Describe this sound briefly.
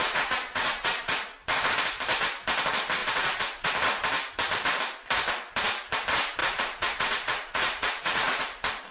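High-voltage plasma spark discharging from a spark plug in a plasma (water spark plug) ignition circuit, driven wide open at about 120 volts: a loud, rapid, continuous crackle of snapping sparks.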